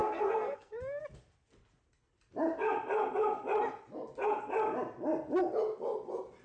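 Cane Corsos barking, yipping and whining in quick succession, with rising whimpers and a short lull about one and a half seconds in.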